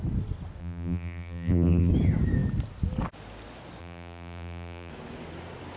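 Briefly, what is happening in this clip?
Wind buffeting the camcorder microphone in two gusts of low rumble.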